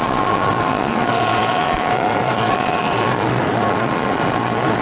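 Electric pet clippers running with a steady hum as they shave a Persian cat's coat close to the skin, with a small click about two seconds in.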